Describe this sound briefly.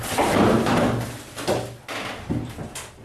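Thin fiberglass shower wall panels being wrenched free of the wall studs and pulled out: irregular scraping and knocking clatter as the panels flex and bang, with many sharp knocks in quick runs.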